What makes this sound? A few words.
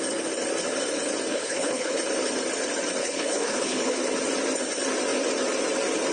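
power tool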